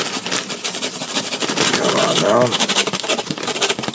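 Hot dog chunks sliding off a paper plate and dropping into a plastic zip-top bag: scattered soft patters and crinkles of the bag throughout.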